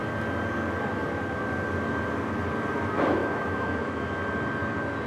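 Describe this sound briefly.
Heavy industrial machinery running steadily with a low rumble and a few faint steady tones.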